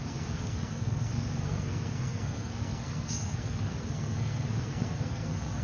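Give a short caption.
Steady low rumble of nearby motor traffic.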